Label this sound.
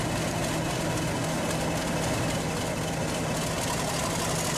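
diesel locomotive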